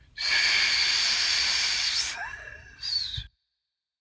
Sound effects > Human sounds and actions
Hissing Sound 02
Hissing sound, exhaling breath. It is an original sound, and I own it. It was not copied from anywhere or from anyone. I used a dynamic microphone for the sound I created. Thanks.
Death, Deathhiss, Exhale, Exhaling